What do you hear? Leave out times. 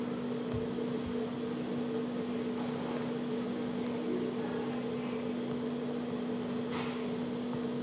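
Steady machine hum over an even hiss.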